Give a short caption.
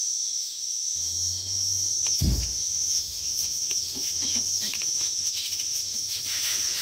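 A steady insect chorus, evenly pulsing and high-pitched, runs throughout.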